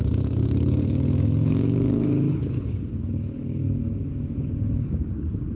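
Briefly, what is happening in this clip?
Harley-Davidson Sportster 883's V-twin running through a Supertrapp SuperMeg 2-into-1 exhaust.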